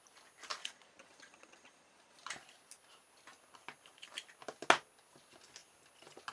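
Orange plastic cable tie being pulled tight with pliers around a barbecue-skewer joint: scattered short plastic clicks from the tie's ratchet and the handling, the loudest a sharp click about four and a half seconds in.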